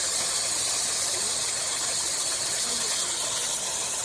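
Froggy's Fog Hyperion D6 upshot fog machine firing a vertical jet of fog: a loud, steady hiss of fog blasting from its nozzle.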